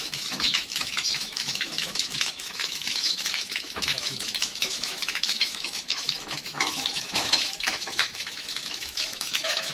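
Water pouring and spattering out of a threaded pipe joint as it is loosened with a pipe wrench, with some metal clinks from the wrench on the fitting. The line is draining through the opened joint.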